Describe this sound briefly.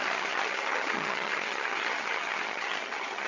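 Audience applauding.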